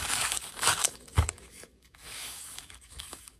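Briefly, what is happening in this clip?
Foil-wrapped trading-card packs crinkling and rustling as they are handled, in several short bursts.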